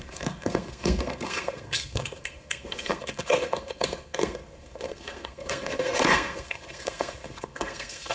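Cardboard camera box being handled and opened: a run of short scrapes, taps and crinkles of the box and its paper sleeve, with one louder, longer scrape about six seconds in as the sleeve slides off.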